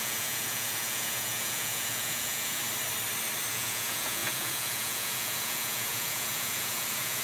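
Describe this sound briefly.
Brown & Sharpe No. 2G automatic screw machine running steadily while machining a Teflon part: a constant mechanical hiss.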